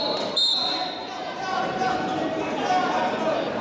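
Referee's whistle blown twice, a shrill steady tone: a short blast right at the start, then a longer one about half a second in, restarting the wrestling bout.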